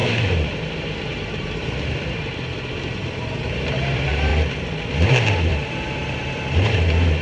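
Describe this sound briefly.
Sport motorcycle engine running at low revs as the bike slows from about 30 mph to walking pace, with about six short throttle blips that rise and fall in pitch.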